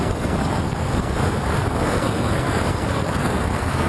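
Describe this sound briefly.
A motorcycle riding at speed: steady wind rush on the microphone over the low, even drone of the engine.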